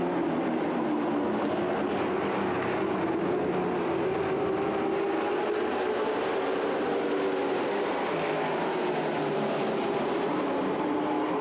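Engines of a pack of dirt-track race trucks running at racing speed. Several engine notes overlap and slide up and down in pitch as the trucks pass.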